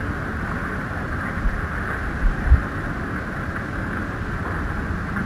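Steady outdoor background noise, a hiss with a low rumble beneath, with a few brief low bumps about one and a half and two and a half seconds in.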